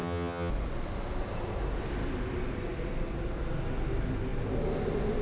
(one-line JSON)
{"title": "Praha, FAMU, stairway hall", "date": "2011-06-22 13:25:00", "description": "big strairway at FAMU film school, 3rd floor", "latitude": "50.08", "longitude": "14.41", "altitude": "198", "timezone": "Europe/Prague"}